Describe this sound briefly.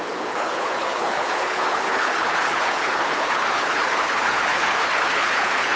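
Ducati 848's L-twin engine running hard at speed under a loud rushing noise.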